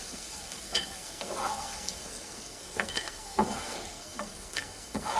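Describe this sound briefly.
Diced potatoes sizzling in hot oil in a kadai, with a wooden spatula scraping and knocking against the pan several times as the fried cubes are lifted out.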